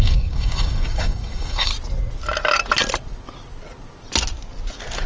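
Light clicks and knocks from handling a front strut's top mount, rubber dust boot and shock absorber as they are taken apart by hand. A sharp click about three seconds in is the loudest, with another knock a little over a second later.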